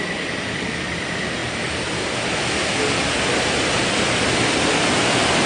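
Steady rushing splash of a man-made waterfall pouring down artificial rockwork, slowly growing louder as it draws closer.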